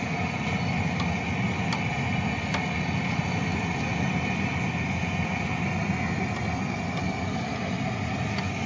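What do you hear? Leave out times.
Steady, engine-like mechanical rumble with a light hiss, broken by a few sharp clicks.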